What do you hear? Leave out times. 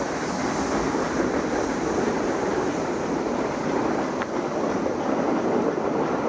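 Nilgiri Mountain Railway passenger coach running along the metre-gauge track: a steady, loud clatter of wheels on rails, heard from the open doorway.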